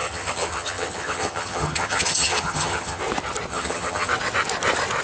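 A dog panting close by, a steady run of quick breaths, with one short sharp click about halfway through.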